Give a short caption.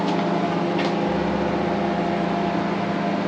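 A steady mechanical hum of several held tones.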